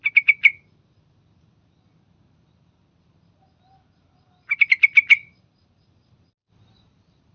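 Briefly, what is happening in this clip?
Yellow-vented bulbul calling.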